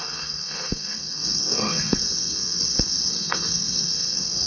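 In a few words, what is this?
golf shot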